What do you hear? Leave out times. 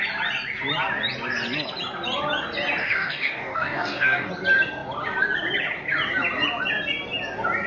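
White-rumped shama (murai batu) singing among a dense chorus of other caged songbirds.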